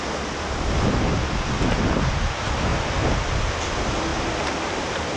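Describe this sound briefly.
Wind blowing on the microphone: a steady rushing rumble with no pitch, swelling and easing.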